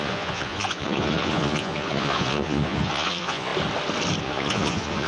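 Wind rushing over the microphone while sea water washes and splashes over rocks in the shallows, with short knocks and splashes scattered through it and louder surges from about a second in.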